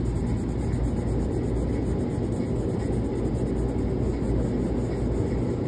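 Fingertips rubbing chalk pastel into paper to blend the shading, a steady rubbing.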